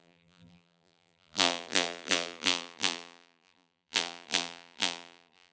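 Eight loud, sharp bangs in two quick runs, five and then three, about three a second.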